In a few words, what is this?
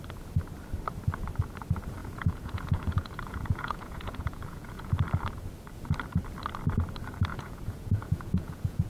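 thumps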